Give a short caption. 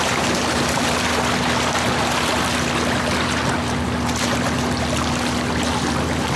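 Motorboat under way: a steady engine hum under the continuous rush and splash of water along the hull and wake.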